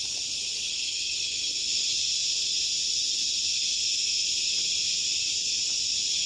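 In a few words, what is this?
insects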